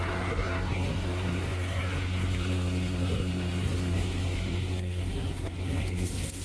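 International B275 tractor's four-cylinder diesel engine idling steadily.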